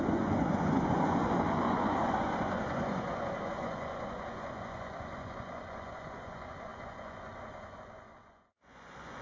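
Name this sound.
diesel train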